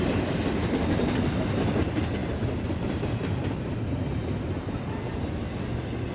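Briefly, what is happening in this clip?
Double-stack intermodal container train rolling past: a steady low rumble of steel wheels on rail and well cars, with faint occasional clicks.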